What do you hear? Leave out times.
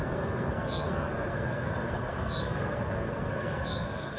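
Boeing KC707 tanker's four turbofan jet engines on landing approach: a steady low roar.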